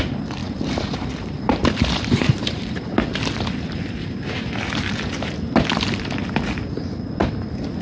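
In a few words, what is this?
digging tool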